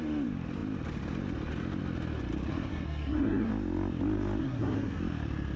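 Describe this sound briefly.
1996 Honda CR125's single-cylinder two-stroke engine being ridden hard.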